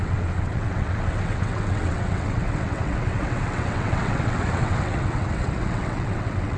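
Steady wind buffeting the microphone, with sea waves washing against the breakwater rocks.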